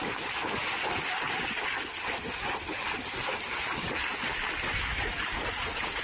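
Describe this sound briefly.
Horses' hooves splashing through shallow water as several horses walk and trot through a flooded riding arena: a continuous wash of irregular splashes and sloshing.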